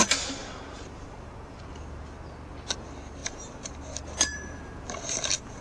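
One sharp, short shot from a shrouded Weihrauch HW100 .22 sub-12 ft/lb PCP air rifle about a third of half a second in, a rushed shot whose pellet dents the metal squirrel feeder instead of hitting the squirrel. Afterwards come scattered light mechanical clicks, bunched together near the end.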